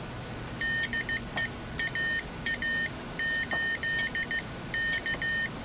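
Morse code sent as short and long beeps over steady radio hiss, the hiss starting just before the code.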